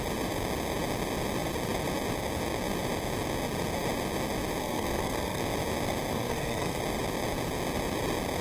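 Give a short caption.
Steady, loud, even rushing noise from a camera recording underwater inside its housing, with no breaks or bubble bursts.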